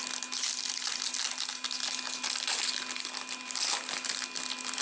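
A foil hockey card pack torn open and crinkled by hand: a dense run of crackling, loudest about four seconds in.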